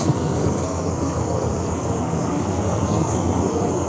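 Steady low rumbling background noise with the indistinct chatter of a crowd underneath.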